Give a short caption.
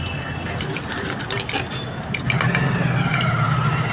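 Ghee sizzling in a steel kadhai while a metal spoon stirs and scrapes the pan as dry fruits and fox nuts (makhana) are roasted.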